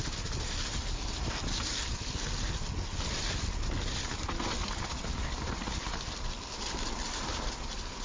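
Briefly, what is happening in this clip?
Wind rushing over a GoPro microphone and the tyres of a YT mountain bike rolling fast down a muddy dirt trail, with frequent short rattles and knocks from the bike over bumps and roots.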